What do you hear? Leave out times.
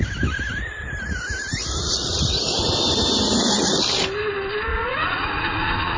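Electric motor of a radio-controlled offroad truck whining as it climbs a gravel slope, its pitch wavering up and down with the throttle.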